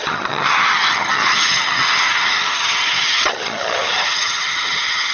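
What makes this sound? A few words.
CO2 canister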